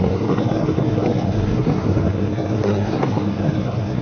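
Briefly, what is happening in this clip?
ATV engine running steadily while under way, a low hum under rough wind buffeting the microphone.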